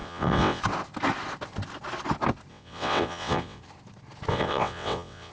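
Large wooden French cleat wall panel knocking and scraping against a wooden workbench and the wall as it is hoisted up and set in place. It makes a series of irregular thumps, the loudest about four and a half seconds in.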